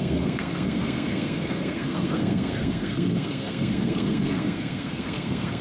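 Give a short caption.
Rolling thunder.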